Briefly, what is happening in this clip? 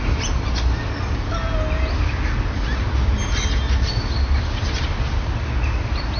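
Outdoor ambience: a steady low rumble with scattered short bird chirps and calls high above it.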